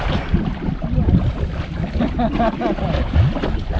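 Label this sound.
water splashing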